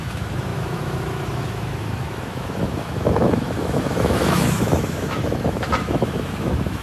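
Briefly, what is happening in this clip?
City street traffic: cars and motorbikes running through a junction in a steady low rumble.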